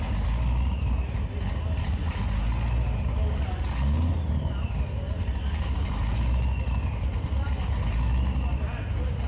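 Procharger-supercharged Corvette C7 Z06 V8 running steadily, with voices in the background.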